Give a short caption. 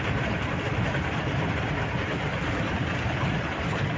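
A vehicle's engine running on the move.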